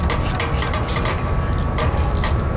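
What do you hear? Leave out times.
Socket and extension turning out an exhaust manifold bolt by hand: small metal clicks and scraping.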